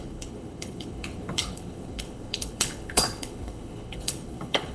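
Mustard and fenugreek seeds spluttering in hot coconut oil in a pan: irregular sharp pops and clicks, about a dozen, the loudest a little past halfway. This is the tempering stage, the popping a sign that the oil is hot enough.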